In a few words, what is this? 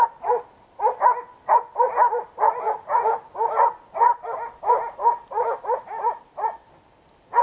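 dog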